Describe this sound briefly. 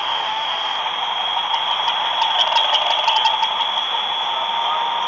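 Steady road and wind noise with engine drone from a vehicle travelling at road speed.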